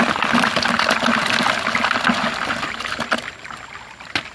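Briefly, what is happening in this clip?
Fish, crabs and water being shaken out of a woven bamboo fish trap into a plastic bucket.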